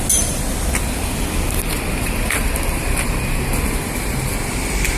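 Street background with a steady low rumble, broken by two sharp clicks, one just after the start and one about two and a half seconds in.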